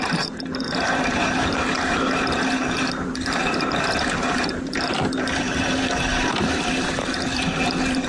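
Spinning reel being cranked while a fish is reeled in, with water lapping and sloshing around the boat. Two sharp clicks stand out, about five seconds in and again about a second later.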